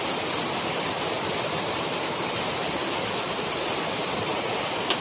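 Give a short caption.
Waterfall rushing steadily.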